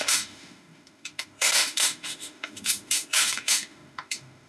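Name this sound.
clicks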